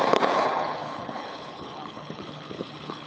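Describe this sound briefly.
Two 200-gram, 16-shot consumer firework cakes firing: a dense run of cracks and pops from the aerial shells.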